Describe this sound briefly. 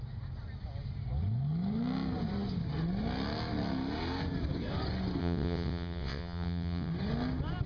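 Red rock-crawling competition buggy's engine, first running steadily.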